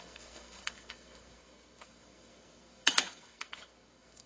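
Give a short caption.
Kitchen handling clatter: metal tongs and containers clinking against a glass pot and a stainless soup jar.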